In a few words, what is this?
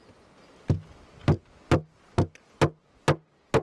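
hammering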